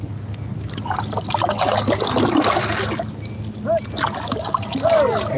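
Voices of a rowing crew calling to one another across the water, unintelligible, from about a second in, with water trickling close by.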